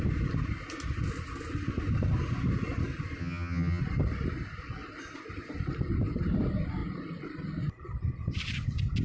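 Uneven low rumbling background noise, with a few sharp clicks near the end.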